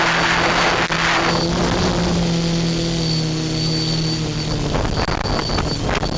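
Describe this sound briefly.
The three Emax XA2212 brushless motors and propellers of a small tricopter droning in flight, heard close up through the onboard camera's microphone, their pitch drifting a little with the throttle.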